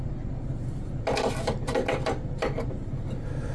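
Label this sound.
workbench handling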